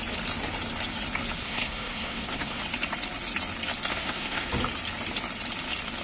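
Rohu fish steaks sizzling steadily in hot oil in a wok as they shallow-fry, with many small crackling pops. A single dull knock about four and a half seconds in.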